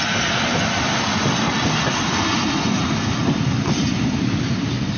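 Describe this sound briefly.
Passenger train coaches rolling past at close range: a loud, steady rush of wheel and track noise with scattered clicks as the wheels pass rail joints.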